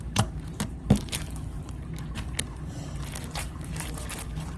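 Blue floam slime squeezed and pulled apart by hand, giving scattered sharp sticky clicks and crackles, several close together in the first second and a half and another a little past halfway.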